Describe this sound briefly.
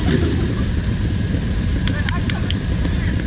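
Quad (ATV) engine idling with a steady low rumble throughout.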